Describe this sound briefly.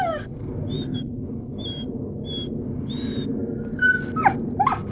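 A Malinois dog whining and whimpering while gripping a hanging rope toy.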